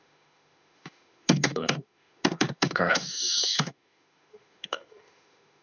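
Computer keyboard keys pressed close to the microphone as text is deleted: a few clicks and short loud knocks between about one and a half and three and a half seconds in, the last ending in a hiss of under a second, with faint ticks about a second later.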